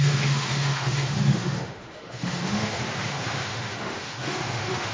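Hot water poured from a stainless steel pan into a drained commercial dishwasher's tank, splashing and gushing through the compartment to flush it out. The flow eases for a moment about one and a half seconds in, then runs on steadily.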